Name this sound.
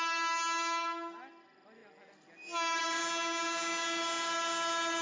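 train horn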